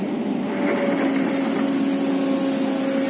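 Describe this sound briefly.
Hydraulic excavator's diesel engine running steadily at working revs, its pitch shifting a little a few times as the hydraulics take load.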